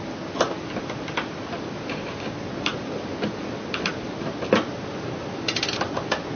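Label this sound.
pliers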